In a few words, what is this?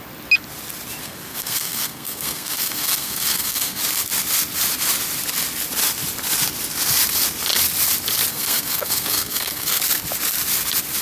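dry grass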